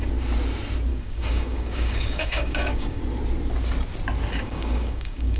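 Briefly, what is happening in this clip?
Wooden chopsticks working through sauced instant noodles in a metal tray: wet, sticky noodle sounds with scattered clicks and taps. A steady low hum runs underneath.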